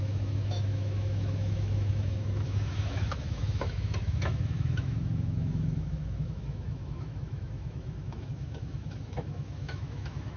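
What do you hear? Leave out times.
Pad thai frying on a large flat round pan: a steady sizzle, with metal spatulas scraping and clacking against the pan now and then as portions are turned.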